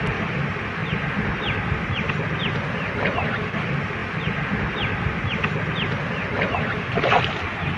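Birds calling: a scattered series of short, falling chirps over steady outdoor background noise, with one louder call about seven seconds in.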